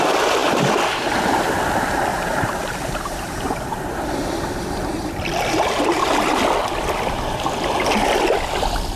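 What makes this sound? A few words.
sea waves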